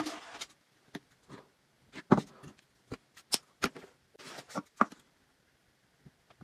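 A steel scriber scratching a line around an aluminium drink can as the can is turned against it, stopping under half a second in. Then a series of light clicks and knocks as the can and small tools are handled on a plywood board, the loudest about two seconds in.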